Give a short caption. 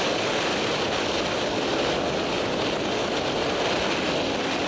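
Enduro dirt bike engine heard close up from the rider's onboard camera, running hard with revs rising and falling continuously as the bike is ridden through the corners of a dirt track.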